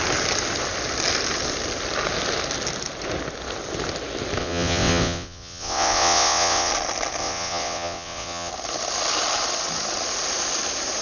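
Expanded clay pebbles (Hydroton grow media) pouring from a bag into a plastic tub, a continuous rattling, pattering rush. It breaks off briefly about five seconds in, then the pebbles pour again into a pot and tail off near the end.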